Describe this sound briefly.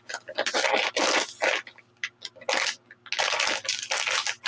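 Clear plastic bags crinkling and rustling in quick, irregular bursts as they are handled and stacked with folded fabric inside.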